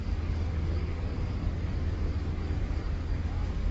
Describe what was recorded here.
flowing grass, city traffic from distance